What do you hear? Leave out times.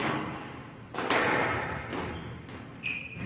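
Squash rally on a glass court: repeated sharp hits of the ball off rackets and the walls, echoing in a large hall.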